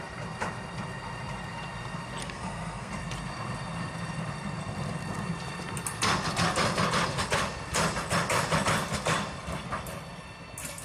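Siemens Smartron electric locomotive hauling a container freight train past, a steady low rumble. From about six and a half to nearly nine and a half seconds in comes a quick run of loud, sharp clacks as the wheels pass over the track.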